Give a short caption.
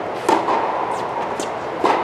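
Tennis rally inside an indoor tennis dome.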